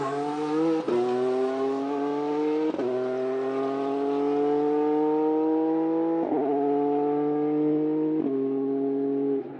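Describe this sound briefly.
Isotta Fraschini Tipo 6 LMH-C's 3.0-litre V6 hybrid race engine accelerating hard away from the pit-lane speed limit, the note climbing in each gear and dropping sharply at several quick upshifts.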